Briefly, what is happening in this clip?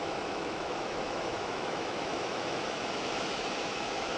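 The twin CFM56-7 turbofan engines of a Boeing C-40C (a military 737-700) running at taxi power as the jet taxis past.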